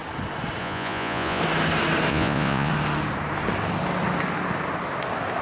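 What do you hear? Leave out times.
Cars passing close by on a road.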